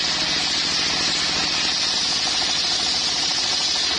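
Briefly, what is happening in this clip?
Homemade circular-saw sawmill driven by a single-cylinder diesel engine: the engine runs steadily with a rapid chattering beat while the large blade rips along a coconut-wood log.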